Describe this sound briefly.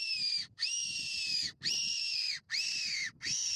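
Tenterfield-type fox whistle blown by mouth in a string of about fourteen loud, shrill notes.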